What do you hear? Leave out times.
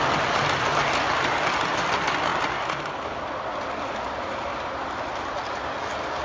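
MTH O-gauge R33 model subway train running on track: a steady rolling clatter of wheels over the rails.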